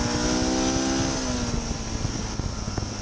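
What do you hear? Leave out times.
Yamaha Bruin 350 ATV's single-cylinder four-stroke engine running under way, over a steady hiss.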